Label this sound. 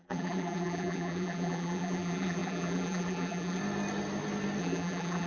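stand mixer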